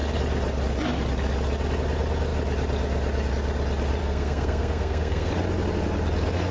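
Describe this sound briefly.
An engine idling with a steady low drone, its speed shifting slightly a few times.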